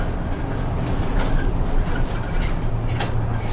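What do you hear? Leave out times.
Isuzu city bus driving along a street, heard from inside the cabin at the front: a steady low engine drone with road noise and scattered short clicks.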